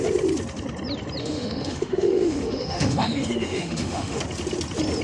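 Domestic fancy pigeons cooing, several low rounded coos in turn. A few thin high whistled calls from another bird slide in pitch behind them, one falling slowly a little past halfway.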